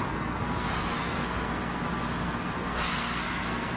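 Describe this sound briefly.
Ice hockey skate blades carving and scraping on rink ice.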